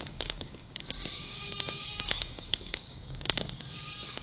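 Wood campfire crackling with irregular sharp snaps. Two drawn-out calls of steady pitch, each about a second long, come about a second in and again near the end.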